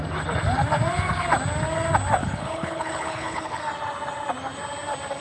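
Small RC speedboat's electric motor whining. Its pitch jumps up and down in a few quick throttle blips, then holds fairly steady. The 3D-printed toroidal propeller is cavitating badly and not grabbing the water.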